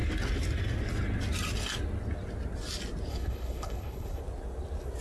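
A low rumble fading over the first couple of seconds, then a few soft clicks and scrapes as small plastic flowerpots are handled and set into the soil.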